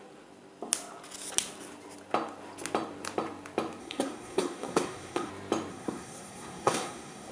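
Wooden spoon knocking and scraping against the sides of a stainless steel pan while stirring a thick chocolate brigadeiro mixture. The sharp knocks come irregularly, starting about half a second in and running at about two a second later on.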